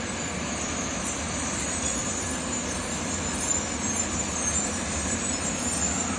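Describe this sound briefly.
JR West 923 series Doctor Yellow Shinkansen pulling slowly into a station: a steady rumble of wheels on rail with a high hiss above it.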